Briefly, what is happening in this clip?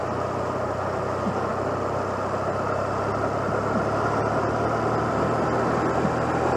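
1996 Honda CMX250C Rebel's 234 cc parallel-twin engine running steadily while riding along at a moderate speed, heard from the rider's seat over a constant rush of noise.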